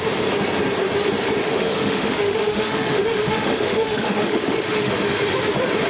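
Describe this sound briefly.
Freight train of aluminum coal cars rolling past at speed: a steady clatter and rumble of wheels on the rails, with a constant drone underneath.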